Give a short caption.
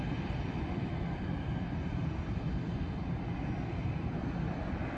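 Jet engines of an Airbus A320-family airliner running at taxi power, a steady loud whine and rush of jet noise.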